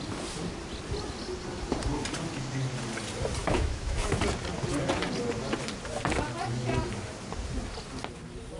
Chufut-Kale, cavetown, Bahkchsysaray, Crimea, Ukraine - In-& outside a 3-floor-cavelandscape
Chufut-Kale is one of 3 cavetowns in the area of 10kms around Bahkchsysaray, one of the last remaining settlements of Crimean Tatars, the local muslim minority.
The history of the cavetowns goes back into the 6th century, Byzanthine time, but no definite history is agreed on, even wikipedia the information on site diverge. It seems certain, that fron the 10th century on, the place was mainly populated by Alans, the most powerful Sarmantian tribes of Iranian decent, that adopted Christianity. The Tatar horde of Emir Nogai took over Bakhchsysaray in 1299, and at the turn of the 15th century Tatars settled Karaite (a Jewish Sekte) craftsmen in front of the eastern line of fortifications. The significance of Kyrk-Or, the original name, as a stronghold declined, and the Crimean Khan, Menglis-Girei, moved his capital to Bakhchsysaray. The old town remained a citadel of Bakhchsysaray and a place of incarceration for aristocratic prisoners. In the mid-17th century Tatars left Kyrk-Or.
16 July, 17:35